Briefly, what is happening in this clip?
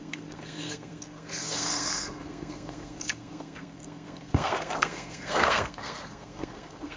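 Chewing and mouth sounds of people eating rice and pork with their fingers.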